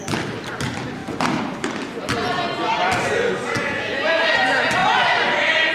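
Basketball being dribbled on a hardwood gym floor, a run of bounces about half a second apart through the first half. Spectators' voices rise in the reverberant gym in the second half.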